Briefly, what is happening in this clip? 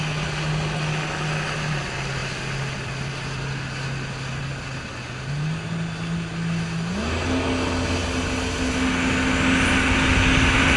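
Jet ski engine running slowly with a steady low hum that dips and comes back up.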